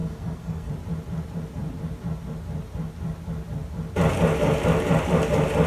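Kato N-scale model passenger train running on layout track: a steady rhythmic clatter of the wheels with motor whir. It suddenly gets louder about four seconds in.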